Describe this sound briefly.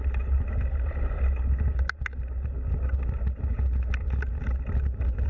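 Mountain bike rolling fast over a dirt and gravel trail, heard through a bike-mounted action camera: a steady low rumble of wind and vibration on the microphone, with scattered sharp clicks and knocks as the bike jolts over stones and roots.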